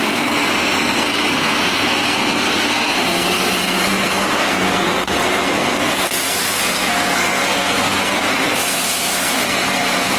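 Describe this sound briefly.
Cat 550 wheeled forestry harvester running up close, a steady mechanical din from its engine and hydraulics.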